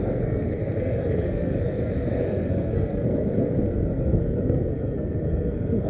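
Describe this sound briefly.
Steady vehicle rumble: engine and road noise running without a break.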